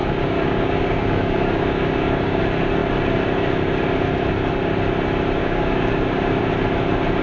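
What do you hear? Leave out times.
Goggomobil's small two-stroke twin engine running steadily at cruising speed, heard from inside the cabin together with road noise.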